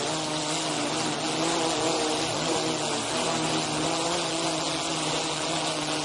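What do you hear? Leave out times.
DJI Inspire 2 drone's propellers running with a steady multi-tone whine.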